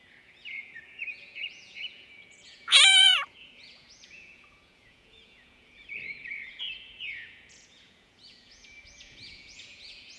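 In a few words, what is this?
kitten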